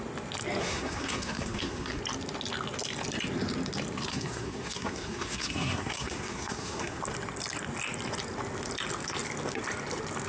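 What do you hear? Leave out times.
Two people eating mutton curry and rice with their hands: close-up chewing and biting, with many irregular sharp clicks.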